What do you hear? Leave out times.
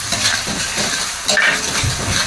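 Garlic and shallot paste sizzling in hot oil in a wok, with a metal spatula scraping and clacking against the pan as it is stirred.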